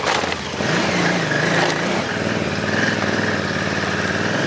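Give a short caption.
Motorcycle engine running and revving off-road up a rocky slope, its pitch rising and falling with the throttle.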